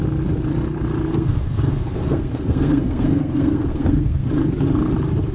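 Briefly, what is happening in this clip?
A 125 cc single-cylinder ATV engine running under changing throttle while being ridden over rough dirt, its note rising and falling. Frequent knocks and rattles come from the machine bouncing over the ruts.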